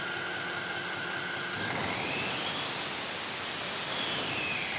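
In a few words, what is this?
diesel engine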